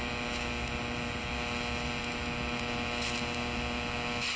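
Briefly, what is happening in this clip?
TIG (GTAW) welding arc on steel.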